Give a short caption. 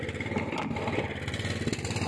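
Mini tiller's small petrol engine running steadily at low throttle while it warms up after a choked cold start.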